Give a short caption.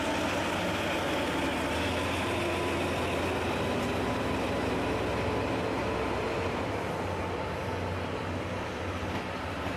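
DE10 diesel-hydraulic locomotive pulling out under power, its diesel engine running with a steady low drone, while the passenger coaches it hauls roll past on the rails.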